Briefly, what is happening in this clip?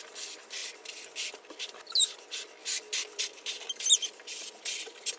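A latex balloon being blown up by mouth: repeated short puffs of breath into it, with a few squeaks from the stretching rubber.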